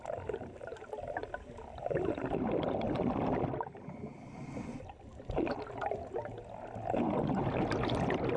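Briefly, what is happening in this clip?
Scuba regulator breathing heard underwater: a hissing inhale through the regulator.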